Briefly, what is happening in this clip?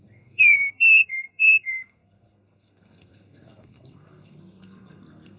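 Female white-rumped shama calling.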